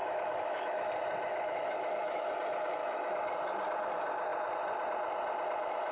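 Radio-controlled model tractor towing a trailer past at close range: a steady mechanical hum with rattling from its drive and trailer.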